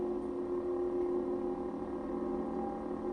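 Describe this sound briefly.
Lightsaber idle hum from the CFX soundboard in an UltraSabers Aeon IV hilt, played through the hilt's speaker while the blade is lit: a steady hum of several held tones.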